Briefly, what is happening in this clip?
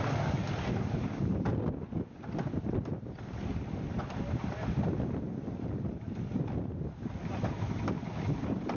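Horse-powered inclined treadmill driving a small grain separator: a steady mechanical rumble with a low hum and a run of small knocks, with wind on the microphone and people talking.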